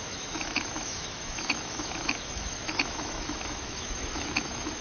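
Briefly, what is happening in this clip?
Steady high-pitched insect chorus that keeps up without a break, with scattered soft clicks over it.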